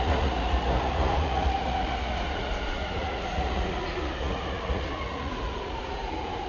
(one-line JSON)
{"title": "tokyo, akihabara station", "date": "2010-07-27 14:48:00", "description": "at akihabara station, general atmosphere, anouncemts and a train driving in\ninternational city scapes - social ambiences and topographic field recordings", "latitude": "35.70", "longitude": "139.77", "altitude": "13", "timezone": "Asia/Tokyo"}